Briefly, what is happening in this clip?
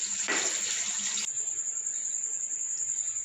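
Tap water running into a glass tumbler held under the faucet over a stainless-steel sink, splashing as the glass overflows.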